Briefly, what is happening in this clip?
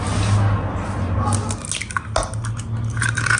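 Stiff dough being worked with a spatula in a stainless steel pot: soft scraping and squishing, with a few sharp clicks against the metal.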